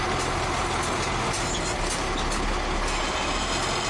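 Caterpillar 3406 inline-six diesel engine of a 1994 Ford L9000 truck running steadily, with a few light clicks on top.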